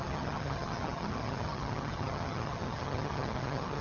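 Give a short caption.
Steady low rumble of road traffic, with a steady high hiss above it.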